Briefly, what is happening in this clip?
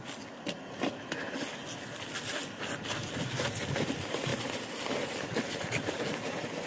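Gravel bike rolling along a dirt trail, its tyres running over packed earth and fallen leaves while the bike rattles and clicks over bumps.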